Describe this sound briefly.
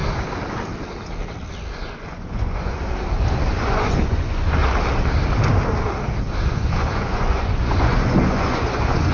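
Wind buffeting a GoPro's microphone and tyres running over dirt as a Commencal Supreme DH29 downhill mountain bike rides a flow trail at speed, with knocks and rattles from the bike over bumps.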